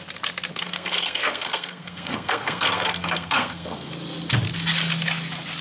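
Plastic clicks, knocks and rattles from the Yamaha MOXF8's keybed as it is handled and tipped over on its hinges, with a steady low hum underneath.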